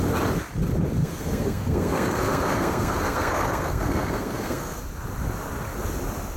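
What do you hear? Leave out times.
Wind buffeting the microphone of a camera moving down a ski slope, mixed with skis hissing and scraping over packed snow.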